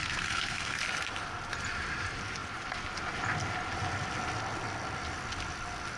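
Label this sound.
bicycle tyres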